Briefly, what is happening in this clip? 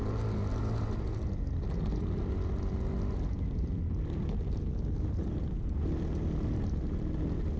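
Single-cylinder motorcycle engine heard from on board while riding a rough dirt trail, its pitch rising and falling with the throttle, under steady wind rush and short knocks from the bumpy ground.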